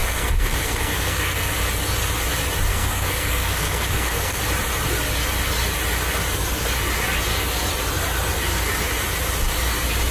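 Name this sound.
running tap water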